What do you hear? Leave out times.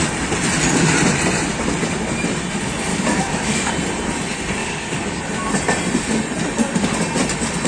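Passenger coaches of the 12307 Howrah–Jodhpur Express rolling past close by: a steady rumble of the running gear, with the wheels clacking over rail joints throughout.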